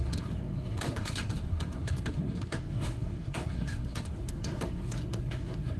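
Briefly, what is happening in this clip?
Scattered small clicks and taps of hands working on an opened laser printer's circuit board and plastic housing.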